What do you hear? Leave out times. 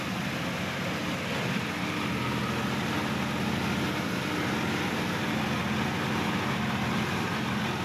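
Sonalika DI-50 RX tractor's diesel engine running steadily as the tractor drives through paddy-field mud, heard from the driver's seat.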